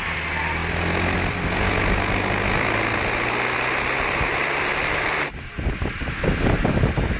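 Renault Mégane RS 250's turbocharged four-cylinder engine running hard at track speed, with a steady engine note under a thick rush of wind and tyre noise. About five and a half seconds in, the hiss drops off abruptly and an uneven low rumble follows.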